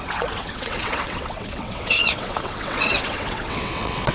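Water washing against jetty rocks, with two short high bird calls about two and three seconds in, then a single sharp click near the end as the lid of a soft cooler bag is opened.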